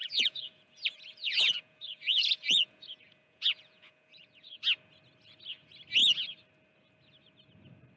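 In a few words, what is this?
songbird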